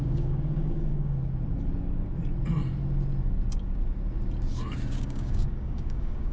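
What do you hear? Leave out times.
Steady engine drone and road noise heard from inside a moving truck's cab.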